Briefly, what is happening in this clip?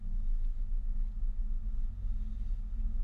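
Steady deep rumble inside a moving car's cabin: engine and tyres on a wet road.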